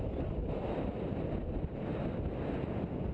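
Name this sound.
wind noise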